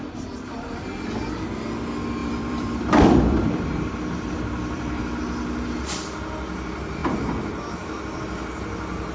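Mack LEU front-loader garbage truck running with its diesel engine raised to drive the hydraulics as the forks lift a Curotto-Can up over the cab and tip it. A loud metallic clunk comes about a third of the way in, a short air hiss a few seconds later, then a lighter knock.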